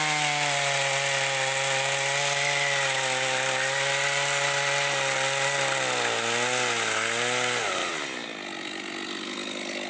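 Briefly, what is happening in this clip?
Stihl two-stroke chainsaw carving into fir, its engine pitch rising and falling as it works the wood.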